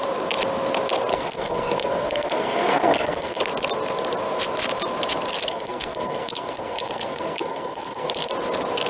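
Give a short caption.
Bricks, terracotta roof tiles and stone slabs clinking and knocking against one another as they are set in place by hand, many irregular sharp knocks, over a faint steady hum.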